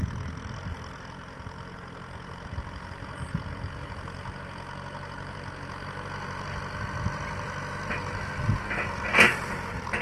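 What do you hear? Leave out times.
Kubota M6040 SU tractor's four-cylinder diesel engine running steadily under load as it pulls a disc plough through dry rice-field soil, growing louder as it comes closer.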